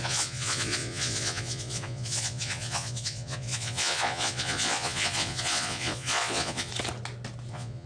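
Plastic trading-card pack wrapper crinkling and being torn open, a dense crackle that dies away near the end.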